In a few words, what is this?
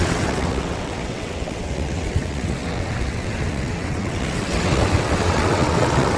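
sea waves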